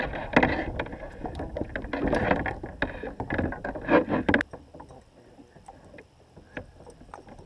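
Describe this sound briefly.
Kayak paddling.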